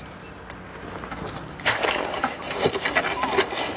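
A rake worked down into a foundation trench of wet concrete, scraping and knocking against the timber shuttering. The irregular scrapes and knocks start about two seconds in.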